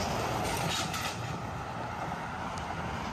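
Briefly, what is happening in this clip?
Interstate traffic with heavy trucks passing one after another, each a rush of tyres and engine that swells and fades.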